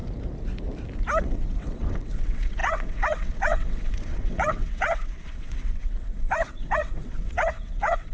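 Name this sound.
dog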